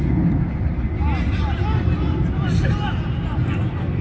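Footballers calling and shouting to one another across the pitch, short distant voices heard over a steady low rumble.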